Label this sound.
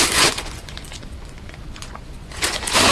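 plastic bag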